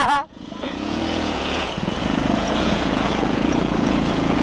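Motorcycle engine pulling away about half a second in and then running on at a steady pace, under a steady rushing noise of wind and road.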